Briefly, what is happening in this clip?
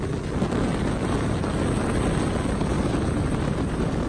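Steady rush of wind and motorcycle engine and road noise, heard from a motorcycle riding at highway speed, with heavy wind on the microphone.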